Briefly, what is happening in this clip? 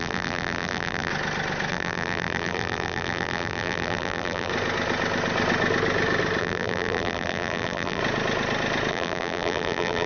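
Yanmar 3JH three-cylinder marine diesel engine running on a test run.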